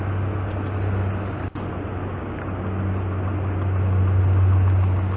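A vehicle engine running steadily as a low hum, growing louder about three and a half seconds in and easing off near the end.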